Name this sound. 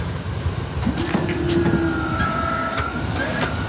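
hydraulic pump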